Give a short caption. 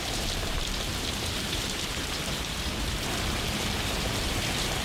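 Heavy rain and strong winds of a severe thunderstorm, a continuous dense rush.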